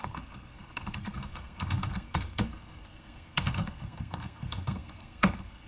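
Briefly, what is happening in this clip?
Typing on a computer keyboard: quick, irregular key clicks.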